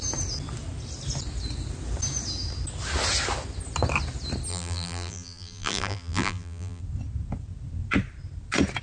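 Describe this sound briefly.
Hatchet chopping a piece of wood set upright on a log.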